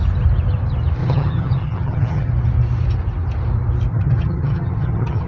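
Outdoor ambience: a steady low rumble of wind on the microphone with faint, scattered bird chirps.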